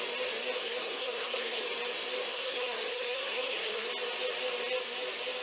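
Personal bullet-style blender running steadily, its motor whine held at one pitch, puréeing canned peaches, onion and garlic into a creamy sauce.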